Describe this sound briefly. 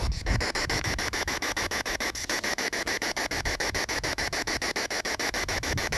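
Ghost box (spirit box) sweeping radio stations, giving a hiss of static chopped into rapid pulses while it waits for an answer to a spoken question.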